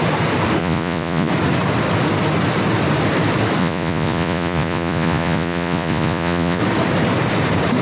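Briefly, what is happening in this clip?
Small mountain stream spilling over rocks in a little cascade into a pool: a steady rush of running water.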